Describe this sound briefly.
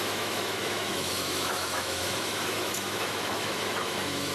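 Caterpillar 328C excavator's diesel engine running under hydraulic load as its bucket breaks into a brick tower, with scattered knocks and clatter of falling brick.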